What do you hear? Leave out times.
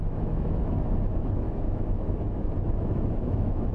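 Highly modified BMW E36 3-series engine running hard under load, heard inside its stripped, roll-caged cabin over loud road and wind noise. The engine note shifts in pitch a few times as it is driven through the gears.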